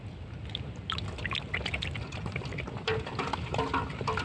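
Water splashing and dripping in short, irregular bursts, with scattered small knocks.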